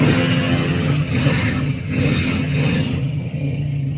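Can-Am Maverick 1000 side-by-side's V-twin engine revving up and down over and over, its pitch rising and falling several times as it is driven hard on dirt. The engine note fades near the end.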